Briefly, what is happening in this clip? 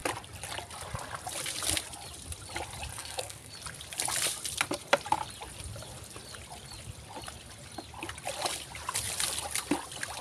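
Bath water poured from a plastic dipper, splashing over a person and onto the ground in repeated irregular bursts, with trickling and dripping between pours.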